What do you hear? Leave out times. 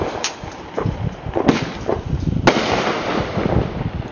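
Machine Made War Horse 9-shot mold fireworks cake firing.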